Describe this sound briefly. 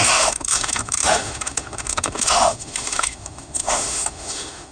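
Small metal pry tool clicking and scraping against the old camshaft seal and its housing as the seal is levered out of the engine.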